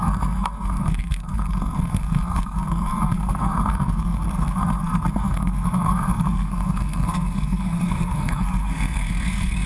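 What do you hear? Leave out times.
Steady rumble of riding noise picked up by a bike-mounted action camera: a knobby mountain-bike tyre rolling on asphalt and pavement, with wind on the microphone.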